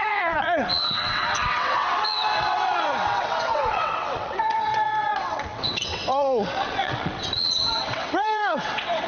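Basketball game on an indoor hardwood court: the ball bouncing, sneakers squeaking, and players calling out over one another in the echoing gym.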